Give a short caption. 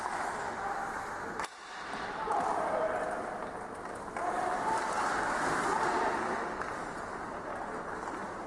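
Ice hockey game sounds: players' shouts over skates scraping on the ice.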